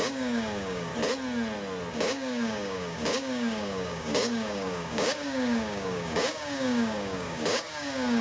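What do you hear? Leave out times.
Honda NSR500 two-stroke V4 race engine held on stands while its throttle is blipped over and over.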